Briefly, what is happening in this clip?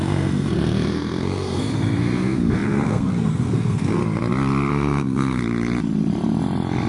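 Pit bike's four-stroke single-cylinder engine being ridden hard, its pitch climbing and dropping again and again as the throttle is worked.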